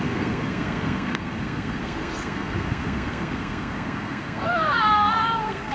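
Steady low rush of wind on the microphone, with a single light click about 1.2 seconds in as a putter strikes a golf ball. Near the end a person's drawn-out, wavering exclamation rises over it as the putt runs toward the hole.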